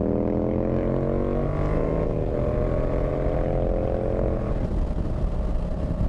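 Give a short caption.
Yamaha MT-07 parallel-twin engine, fitted with an aftermarket Yoshimura exhaust, accelerating through the gears.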